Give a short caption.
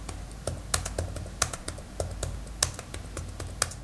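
Typing on a computer keyboard: irregular keystrokes, some in quick runs and some single, over a low steady hum.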